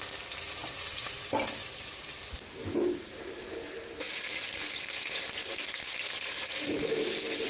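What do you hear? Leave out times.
Whole spices (shahi jeera and cinnamon).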